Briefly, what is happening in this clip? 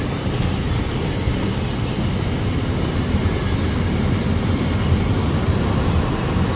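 Steady wind and road noise of a moving car with its windows open, heaviest in a low rumble.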